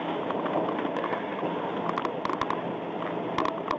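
Steady rushing background noise over the recording mic, with a few short clicks and knocks about halfway through and again near the end.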